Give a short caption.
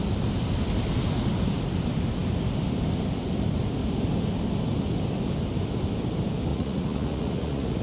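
Ocean surf breaking and washing in, with wind rumbling on the microphone.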